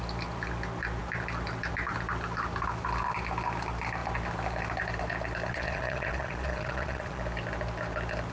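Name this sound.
espresso pour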